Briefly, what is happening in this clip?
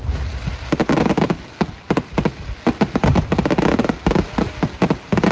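Fireworks display.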